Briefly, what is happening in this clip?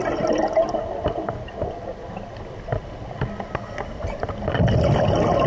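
Scuba diver breathing underwater through a regulator: hissing inhalations through the demand valve and gurgling bursts of exhaled bubbles, several breaths in all.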